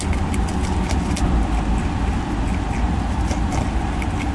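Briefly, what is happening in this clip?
Prairie dog chewing and nibbling an ear of corn in its green husk: faint, irregular small crunching clicks over a steady low background hum.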